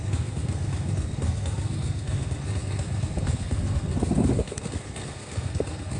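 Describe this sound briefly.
Wind buffeting the phone's microphone as a low rumble that gusts up and down, with a few short thumps.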